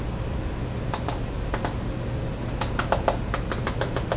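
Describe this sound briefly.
Light plastic clicks of typing a search phrase letter by letter.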